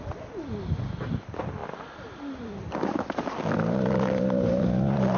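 Gray wolf growling: a low, steady growl of nearly two seconds starting about three and a half seconds in, after a couple of short falling calls. It is a dominance and guarding growl at a rock the wolf is defending.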